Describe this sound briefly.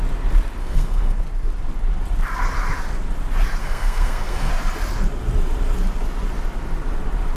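Steady low rumble of a taxi's engine and tyres heard from inside the car as it drives slowly along a narrow street.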